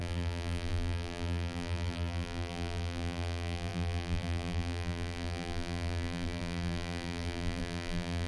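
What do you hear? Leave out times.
Steady road and engine rumble heard from inside a moving car, deepest in the low end.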